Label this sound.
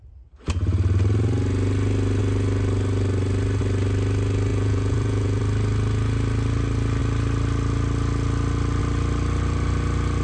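dirt bike engine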